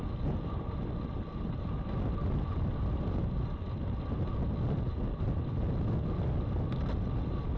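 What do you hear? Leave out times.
Wind rushing over the microphone of a rear-facing bike camera, with road rumble from riding on a road bike. The noise is loud and steady, with a thin steady whine underneath.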